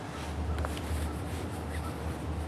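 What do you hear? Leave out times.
Low, steady rumble of a distant freight train's diesel locomotives working under exhaust.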